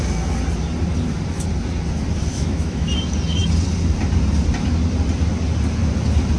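Steady low rumble of outdoor background noise, with a few faint light clicks and knocks.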